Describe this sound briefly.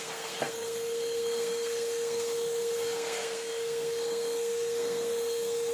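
Numatic Henry cylinder vacuum cleaner running steadily, its motor a constant hum over the rush of suction as the floor tool is pushed over carpet. The suction grows a little louder and eases a couple of times, with a few light knocks from the tool.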